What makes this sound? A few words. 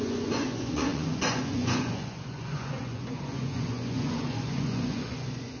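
knocking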